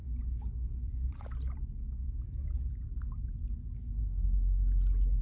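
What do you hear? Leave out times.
Feet squelching and sloshing through deep wet mud.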